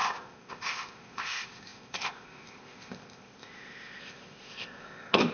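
Short scrapes and rubs of the plastic engine oil filler cap being twisted back on by a gloved hand, with a louder brief rustle near the end.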